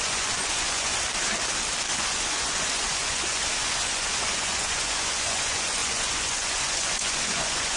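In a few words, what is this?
rain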